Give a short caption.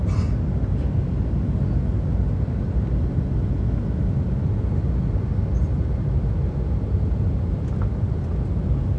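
Airliner cabin noise during the descent for landing: a steady low rumble from the aircraft in flight, heard from a window seat.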